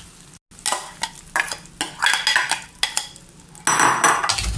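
A spatula and a glass bowl knocking and scraping against a nonstick frying pan as cooked crab is tipped in and stirred into a thick curry. It is a run of irregular clicks and knocks, then a longer scrape near the end.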